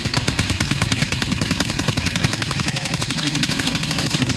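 Rapid engine-like pulsing, about a dozen even pulses a second over a low hum, as the backing track's intro begins for the dance.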